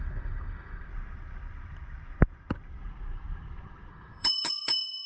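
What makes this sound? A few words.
chime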